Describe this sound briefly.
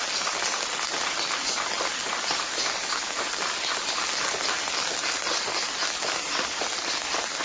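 Steady rain falling on a surface, an even hiss with a dense, fine crackle of drops, serving as the audible bed of a silent subliminal track.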